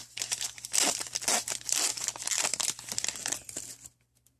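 Foil wrapper of a 2015 Upper Deck CFL football card pack crinkling and tearing as the pack is opened by hand. The rustling comes in dense bursts and stops about four seconds in.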